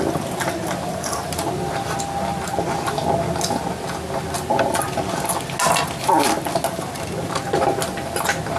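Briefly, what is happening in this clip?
Close-miked eating: wet chewing and mouth smacks on fried puri bread and curry, with fingers squelching in curry gravy.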